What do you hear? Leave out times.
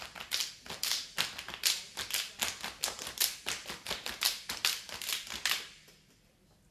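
Saman dancers' body percussion: a kneeling line of dancers clapping in unison in a steady rhythm of sharp claps.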